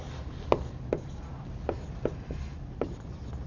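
Dry-erase marker writing on a whiteboard: a faint series of about seven short strokes.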